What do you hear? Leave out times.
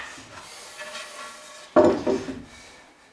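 A wooden plank being set down and slid on a wooden workbench: two sharp knocks of wood on wood.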